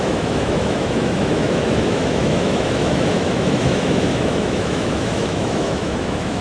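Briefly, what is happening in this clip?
Ocean surf ambience: a steady, even wash of waves on a beach, with no single breaking wave standing out.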